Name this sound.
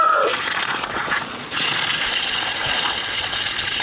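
rooster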